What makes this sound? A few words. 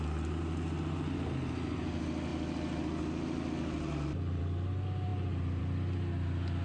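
chainsaw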